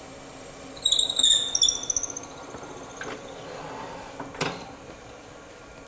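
Woodturning lathe running with a steady hum and high whine while a drill bit bores into a kingwood pen blank. About half a second in, a short burst of sharp, high-pitched squeals comes from the bit in the wood, then a single knock about four seconds in.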